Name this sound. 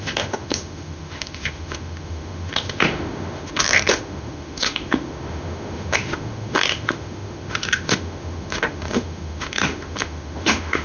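slime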